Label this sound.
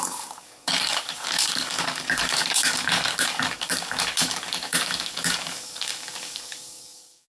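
drink stirring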